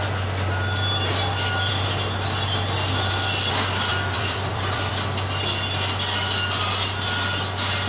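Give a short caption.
Komatsu PC1250 demolition excavator's diesel engine running with a steady low drone.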